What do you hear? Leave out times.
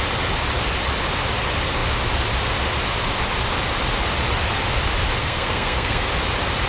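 Steady rushing of a stream's flowing water, an even hiss with a low rumble underneath.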